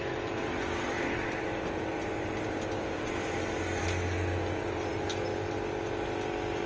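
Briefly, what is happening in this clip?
Engine hum and road noise inside the cabin of a large vehicle, a bus or truck, driving steadily through traffic.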